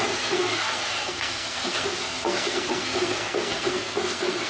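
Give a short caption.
Chicken and ground spices sizzling in hot oil in a clay pot while a wooden spatula stirs and scrapes around it. A few sharp knocks of the spatula against the pot are heard. This is the bhuna stage, the spices being fried with the chicken.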